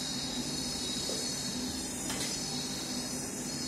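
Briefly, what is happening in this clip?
Steady high-pitched ringing tones over a low hum.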